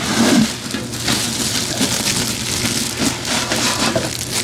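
Plastic oven bag crinkling and rustling as it is gathered up and lifted with boiled seafood and sauce inside, with a louder rustle about half a second in.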